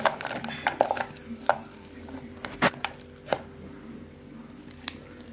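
Chunks of damp orchid bark dropped by hand into a plastic pot, landing with light, irregularly spaced knocks and clatters, about half a dozen, thinning out in the last couple of seconds.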